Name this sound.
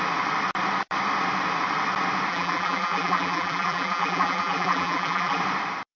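TV static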